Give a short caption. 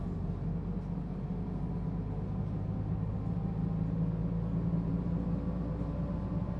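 Diesel engine of a Mercedes-Benz O 530 G Citaro articulated city bus with a Voith automatic gearbox, heard from inside the cabin while under way, running steadily with its note drifting slowly up and down with speed.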